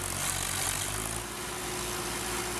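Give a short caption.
Diesel engines of two tractors, a Swaraj 855 FE and an Eicher 557, running under load as they try to pull a stuck, straw-laden trolley out of the mud; the engine note rises and falls several times.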